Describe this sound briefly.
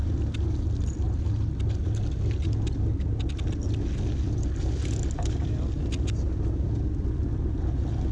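A sportfishing boat's engine running with a steady low rumble, with wind buffeting the microphone.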